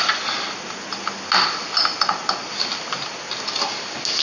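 Scattered light plastic clicks and taps as small wire connectors are pushed onto pin headers and the wiring is handled, the sharpest click about one and a half seconds in.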